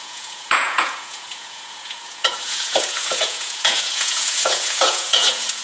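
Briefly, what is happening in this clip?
Chopped garlic sizzling in hot oil in a wok, stirred with a metal spatula that scrapes and knocks against the pan.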